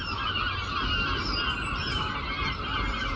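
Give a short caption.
A large flock of birds calling together without a break, many overlapping chattering calls, faint and steady.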